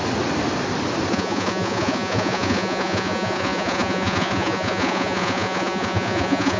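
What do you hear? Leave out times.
Steady, unbroken rush of water from a rocky mountain stream and waterfall.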